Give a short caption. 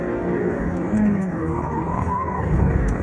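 Inside a sports car driven hard through a tight coned course.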